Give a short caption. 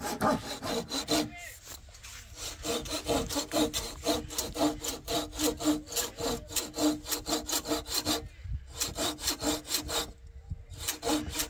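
Hand saw cutting through wood, a steady run of rasping back-and-forth strokes in several bouts with short pauses between them.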